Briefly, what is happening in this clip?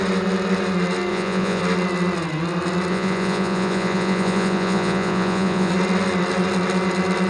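Camera drone's electric motors and propellers humming steadily in flight.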